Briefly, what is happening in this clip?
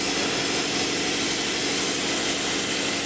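Steady loud whir of a laser cutting machine and its running equipment: an even hiss over a low, steady hum.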